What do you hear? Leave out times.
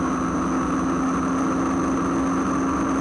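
Suzuki Katana motorcycle's inline-four engine running at a steady cruising speed.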